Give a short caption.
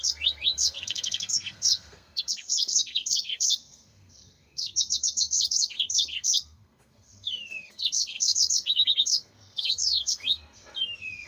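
Yellow-fronted canary singing: high phrases of fast trills and quick downward-sliding whistles, repeated with short pauses between them.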